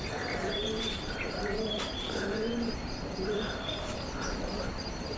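Pigeons cooing in short repeated low calls, with small birds chirping higher up.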